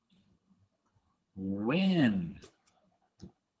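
A man's voice saying one drawn-out word with a rise and fall in pitch, about one and a half seconds in, followed by a few faint clicks and a short soft knock.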